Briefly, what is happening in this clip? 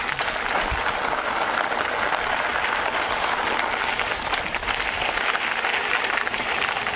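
Mountain bike rolling along a gravel trail: a steady rushing crackle of tyres on loose stone, with wind on the microphone and small scattered clicks and rattles.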